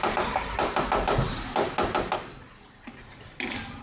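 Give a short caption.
Small metallic clicks and taps from a tubular lock cylinder being worked by hand as its pins are pushed out with a thin rod: a quick run of about a dozen sharp clicks.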